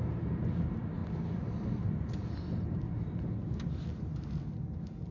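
Car engine and road noise heard inside the cabin of a moving car: a steady low rumble that eases slightly near the end as the car slows for a stop.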